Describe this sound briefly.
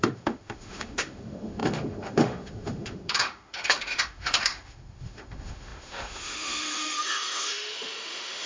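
Ryobi brushless cordless track saw cutting plywood.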